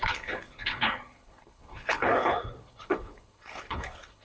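Steel shuttering plate being handled and set on a brick wall: a series of short knocks and scrapes, the loudest about two seconds in.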